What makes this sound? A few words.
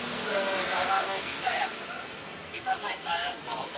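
vehicle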